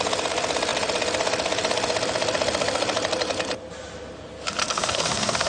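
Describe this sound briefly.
DOIT DT 008-25064P/VSC direct-drive 25-needle cylinder-bed double chainstitch sewing machine running at speed, a rapid, even clatter of needle strokes.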